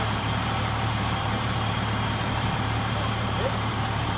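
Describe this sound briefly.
Fire engine's diesel engine running with a steady low drone that holds an even pitch and level.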